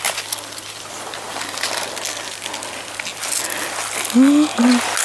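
Rustling and crackling close to the microphone, louder near the end, with a short vocal exclamation about four seconds in.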